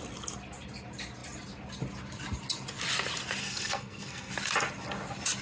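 Polished stones clicking and clinking against one another while being sorted by hand, with short rustles of packaging in between. The handling gets busier in the second half.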